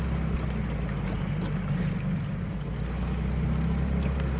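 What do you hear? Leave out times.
Small boat's outboard motor running steadily, a low even hum, with water and wind noise.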